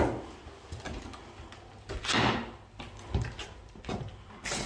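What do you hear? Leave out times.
Footsteps and scuffing on a littered floor.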